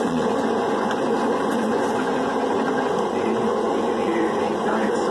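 Steady background room noise, an even hiss with a faint low hum and no distinct events.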